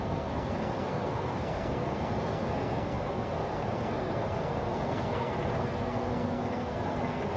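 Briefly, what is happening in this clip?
Steady cabin noise inside a New Flyer Xcelsior XDE60 articulated diesel-electric hybrid bus: a continuous rumble of drivetrain and road noise.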